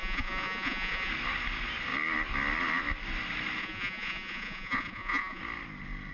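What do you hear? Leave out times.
250-class motocross bike engine, heard onboard, revving up and dropping off again and again as the rider works the throttle around the track. The pitch climbs and falls over and over.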